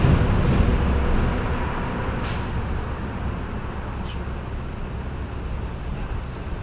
Beside the railway track, Hot weather, Train traveling through, Traffic Sound
Zoom H6 MS+ Rode NT4